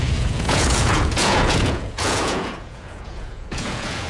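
Explosions in a derailed train wreck: a string of sharp blasts over a heavy rumble that dies down after about two seconds, with one more blast near the end.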